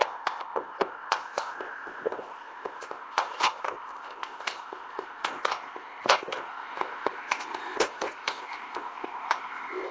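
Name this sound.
clicks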